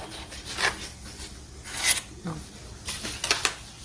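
A few short, irregular rubbing and scraping sounds of a paper scratch-off lottery ticket being handled on a tabletop.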